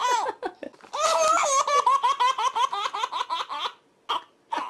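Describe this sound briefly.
Laughter in a high, childlike voice, in quick repeated giggles.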